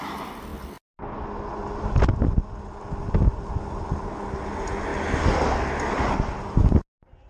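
Electric bike being ridden: wind rush and tyre noise on the head-mounted microphone, with a faint steady whine from the bike's electric motor. Several sharp thumps of wind buffeting come between about halfway and near the end, and the sound drops out briefly twice.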